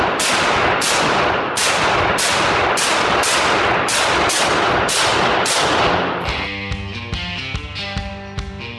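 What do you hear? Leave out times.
A Beretta 92FS 9mm pistol firing in an indoor range.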